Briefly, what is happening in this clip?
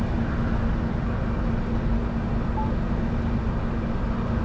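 Scania R500 truck heard from inside the cab while cruising on a motorway: a steady engine drone with a constant low hum, under continuous tyre and road rumble.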